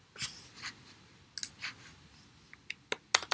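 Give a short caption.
Scattered sharp clicks of a computer mouse and keyboard, coming a few at a time with short quiet gaps.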